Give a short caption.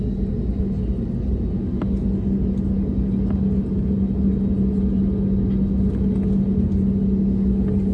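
Cabin noise inside a taxiing Airbus A320neo: the CFM LEAP-1A turbofans running at taxi power, giving a steady drone with a constant low hum over a rumble from the wheels, with a few faint clicks.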